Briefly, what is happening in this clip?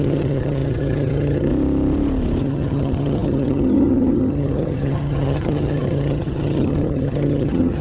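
Enduro dirt bike engine running hard along a rough trail, its pitch rising and falling as the throttle is worked. Rattling from the bike runs underneath, with a heavy rumble on the microphone.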